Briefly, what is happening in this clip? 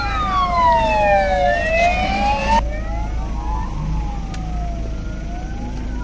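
Several Guardia Civil sirens wailing, slowly rising and falling and overlapping out of step.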